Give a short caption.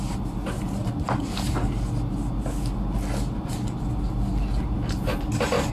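Paper sheets rustling as they are handled and turned, in short scattered strokes.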